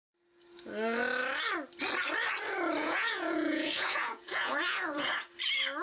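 A girl's voice making mock animal growls: several long bursts with wavering pitch, starting about a second in.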